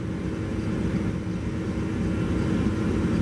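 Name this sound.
train horn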